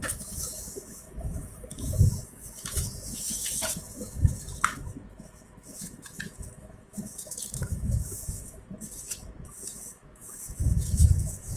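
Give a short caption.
Sheets of A4 paper rustling, sliding and scraping in irregular short strokes as they are handled and folded in half by hand, with soft thuds against a cloth-covered surface.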